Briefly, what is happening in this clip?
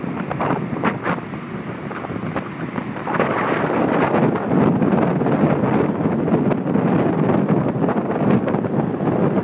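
Rough sea surf breaking and washing over rocks and shingle, with wind buffeting the microphone in brief gusts.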